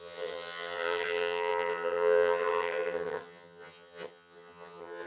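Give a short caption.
Cattle mooing.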